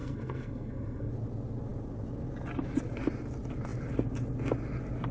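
A man biting into a Taco Bell quesalupa and chewing it, with scattered faint crunches and mouth clicks over a steady low hum.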